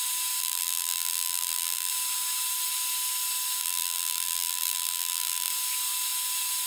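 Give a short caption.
Small metal lathe running with a steady whine over a hiss.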